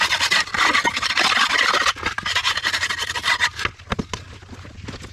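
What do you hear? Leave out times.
Rasping scrape of a board or hand tool worked over fresh wet concrete and the top of the wooden form, screeding the footing level.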